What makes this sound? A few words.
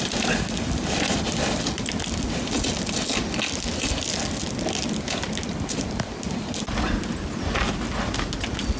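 rustling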